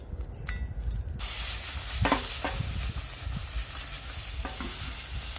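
Chopped green peppers sizzling in hot oil in a wok on a wood-burning stove, with a wooden spatula stirring and scraping the pan several times. The sizzling starts abruptly about a second in; before that there are only a few light clicks and knocks.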